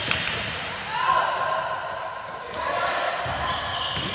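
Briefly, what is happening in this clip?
Basketball game on a hardwood gym floor: the ball bouncing and sneakers squeaking, with spectators' voices and calls around the court.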